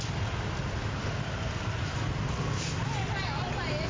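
Steady low rumble of street traffic, with people talking nearby, mostly near the end, and a few brief sharp clicks.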